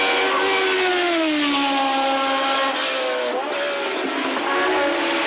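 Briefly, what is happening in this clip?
1970s Formula One car engines at high revs. The pitch drops and climbs again several times as the cars lap.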